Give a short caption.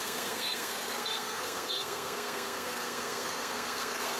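Yanmar ER470 crawler combine harvester running under load as it cuts rice: a steady, dense engine-and-machinery din.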